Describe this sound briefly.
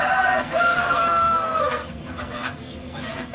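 Chickens clucking.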